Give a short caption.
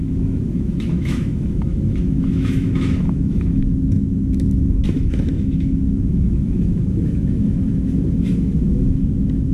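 A steady low rumble with a constant hum running through it, and scattered clicks and knocks of things being handled.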